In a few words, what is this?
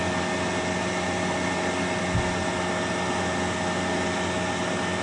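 electrical hum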